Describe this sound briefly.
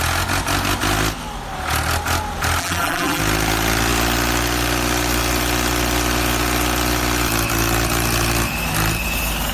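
Tractor engine sounds.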